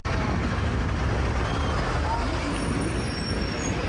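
Steady engine and road noise of a bus creeping through a traffic jam alongside trucks.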